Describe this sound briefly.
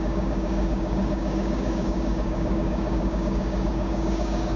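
Liebherr LRB125 piling rig's diesel engine running steadily, heard from inside the operator's cab, with a constant hum over a low, even throb.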